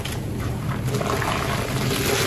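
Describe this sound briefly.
Thick, watery paste being squeezed and worked.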